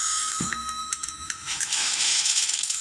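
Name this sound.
seeds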